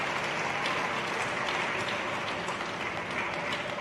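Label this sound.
applause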